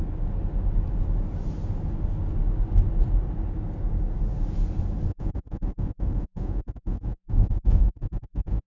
interior of mooving car engine
Sound of mooving car engine recorded by the driver